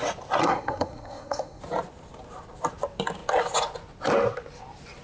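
Cardboard statue box being handled and opened by hand: irregular scrapes, crinkles and small crunching clicks, with one sharper knock about four seconds in.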